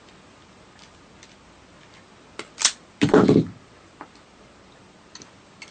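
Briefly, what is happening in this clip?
Automatic self-adjusting wire stripper: a few light clicks as it is set on the wire.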